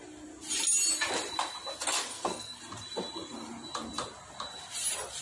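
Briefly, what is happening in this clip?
Metal scraping, clinking and knocking as a motorcycle's front fork tube is pushed up into its clamps after new oil seals were fitted.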